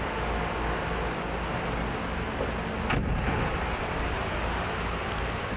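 Steady low rumble with a faint hum underneath, and a single sharp knock about three seconds in.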